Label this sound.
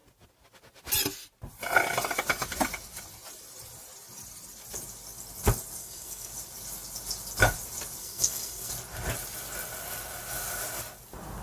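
knife, frying pan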